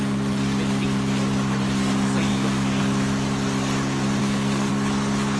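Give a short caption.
Outboard motor of a small inflatable boat running at a steady, unchanging speed, with a constant hiss of rushing water under it.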